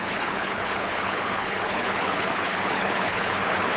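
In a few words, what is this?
door knock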